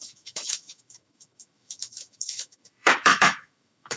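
Light rustling and ticks of trading cards being handled, then three quick, loud knocks about three seconds in and a softer one near the end, as a hand sets down and presses a thick card on the tabletop.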